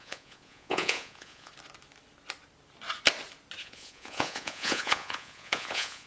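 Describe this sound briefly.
SSD retail packaging being opened by hand: the cardboard box and sleeve rustle and scrape in short bursts.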